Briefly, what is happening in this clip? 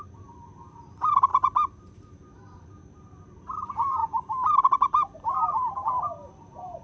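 Zebra dove (perkutut) cooing over and over.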